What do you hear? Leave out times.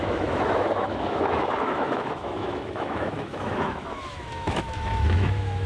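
Pickup truck with a front snow plow running steadily as it pushes heavy, wet snow, with the engine's low hum under a constant rush of noise.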